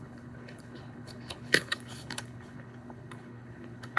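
A few faint clicks and taps of small plastic doll parts being handled, the loudest just under two seconds in, over a low steady hum.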